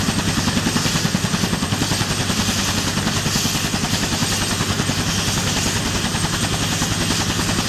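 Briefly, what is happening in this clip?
Bell AH-1W Super Cobra attack helicopter starting up. First comes a high turbine whine that slowly rises in pitch.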